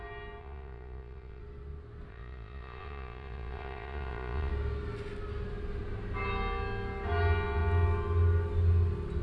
At the church of Diekirch listening to the evening bells on a windy summer evening mixed with the sonor sound of traffic from the streets nearby.
international village scapes - topographic field recordings and social ambiences
Luxembourg, 8 August 2011, ~20:00